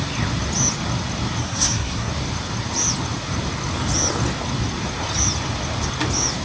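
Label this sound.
insect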